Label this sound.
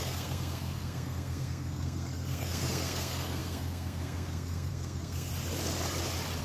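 waves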